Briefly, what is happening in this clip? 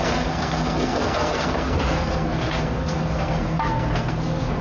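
Electric portable drum concrete mixer running with a steady hum while concrete turns in the drum.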